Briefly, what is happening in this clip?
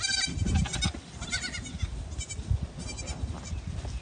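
Goat kids bleating.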